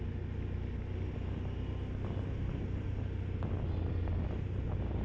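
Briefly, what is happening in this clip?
Off-road vehicle engine running steadily while driving over a rough forest track, with wind noise on the microphone and occasional knocks and rattles from the bumpy ground.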